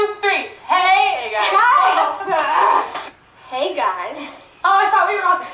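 Speech only: several women's voices talking.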